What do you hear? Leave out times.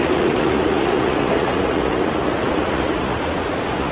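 Distant jet airliner engines: a steady, even roar with a faint whine drifting slowly in pitch.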